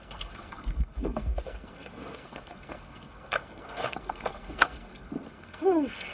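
Water trickling and dripping off a scuba diver and his gear as he climbs out onto a yacht's stern steps, with several sharp knocks of equipment against the boat.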